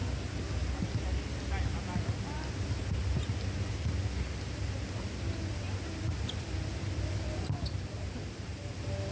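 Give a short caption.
A ball being struck during an outdoor volleyball game: sharp smacks stand out over scattered players' voices and a steady low rumble.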